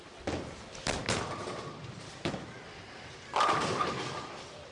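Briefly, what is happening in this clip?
Bowling alley lane noise: a series of sharp crashes and thuds from balls and pins, each ringing briefly.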